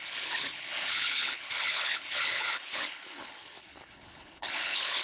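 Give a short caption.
Angle grinder with a thin cut-off disc cutting slots into the edge of a steel blade.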